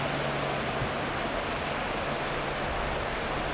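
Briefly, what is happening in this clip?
Shallow river running fast over stones: a steady rush of flowing water.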